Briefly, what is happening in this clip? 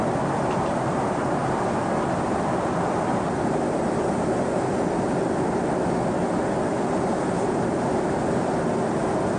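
Steady jet airliner cabin noise in flight: an even, unbroken rush of engine and airflow noise.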